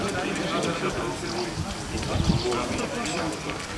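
Men's voices talking in the background, overlapping and indistinct, with a few light knocks.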